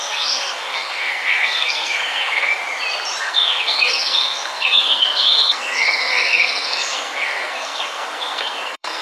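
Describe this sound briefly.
Small birds chirping and singing over a steady faint hiss, with insects buzzing.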